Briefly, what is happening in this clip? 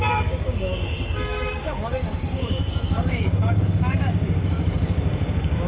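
Street traffic.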